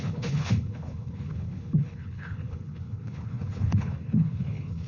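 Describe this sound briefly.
Eggs being handled on a homemade wooden egg candler: a few small knocks and taps, with some rubbing, over a low steady room hum.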